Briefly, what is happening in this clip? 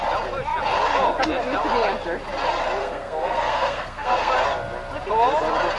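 Two-man crosscut saw rasping through a log, pushed and pulled back and forth.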